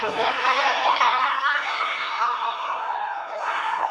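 A group of young people cheering and whooping together, several voices holding long shouts that slide up and down over each other, with a fresh burst of shouting near the end.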